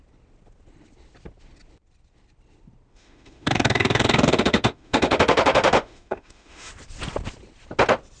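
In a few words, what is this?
workshop tool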